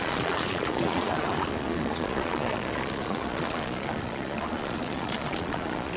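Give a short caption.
River water rushing steadily over stones and rapids.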